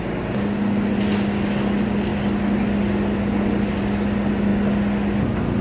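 Steady electrical hum and fan noise of a running K&S 4522 wire bonder. A low steady tone comes in about half a second in and drops out near the end.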